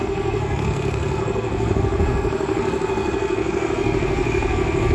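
Kubota L2501 compact tractor's three-cylinder diesel engine running steadily close by, with a steady whine over it, while the front loader lowers a hanging load; the engine slowly grows louder.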